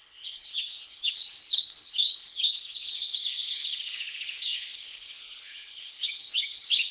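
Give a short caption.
Songbirds singing.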